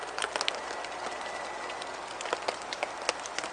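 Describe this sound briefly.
Rain falling steadily in a forest: an even patter with scattered, irregular sharp drip ticks.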